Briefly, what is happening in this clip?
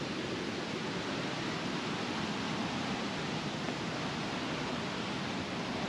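River rapids rushing over rock ledges: a steady roar of white water.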